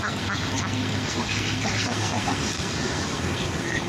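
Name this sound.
duck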